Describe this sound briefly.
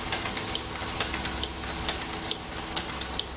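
Automatic nylon zipper slider mounting machine running: rapid, steady mechanical clicking and clatter over a low hum.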